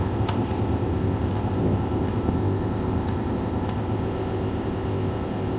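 Steady low electrical hum with faint hiss, and one short sharp click about half a second in as an earphone cable is handled.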